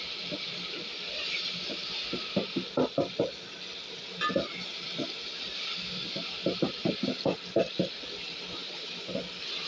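Wooden spoon stirring and scraping chopped tomatoes and onions in an aluminium pot, in several bursts of quick strokes, over the steady hiss of them frying in oil.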